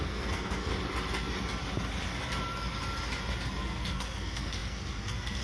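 Bachmann Thoroughbred HO scale model train running on its track: a steady motor hum and wheel rumble with faint light clicks, and one sharper click about two seconds in.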